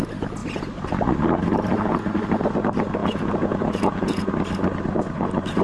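Boat's outboard motor running steadily, getting a little louder about half a second in, with wind buffeting the microphone.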